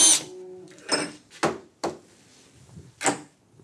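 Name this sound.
drill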